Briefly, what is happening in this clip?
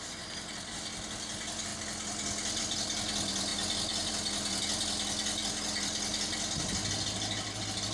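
1972 Cadillac Coupe de Ville's 472 cubic-inch V8 running through a 2.5-inch true dual exhaust with adjustable valves as the car drives up and stops close by, while a truck also passes.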